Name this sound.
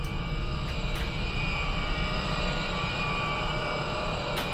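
drone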